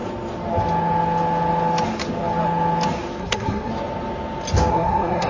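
Press brake bending a Corten steel sheet: a steady machine hum, with two louder, whining press strokes of the ram, one about half a second in lasting over two seconds and a shorter one near the end. Sharp metallic clicks come between the strokes.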